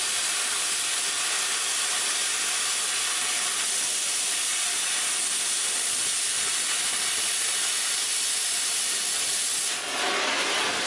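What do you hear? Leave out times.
Oxy-fuel cutting torch hissing steadily as it cuts a circle out of steel plate.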